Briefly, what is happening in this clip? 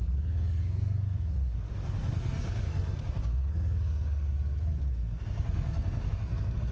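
Motorcycle engine running on the move in town traffic.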